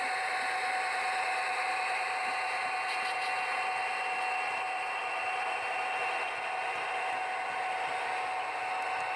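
HO scale model freight train running past on the layout's track: a steady mechanical rolling noise with a steady whine through it.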